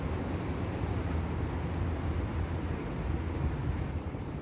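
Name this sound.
traffic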